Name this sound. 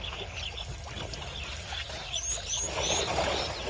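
water splashing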